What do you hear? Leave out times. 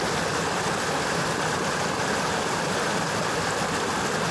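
Forest stream rushing steadily as its water tumbles downhill.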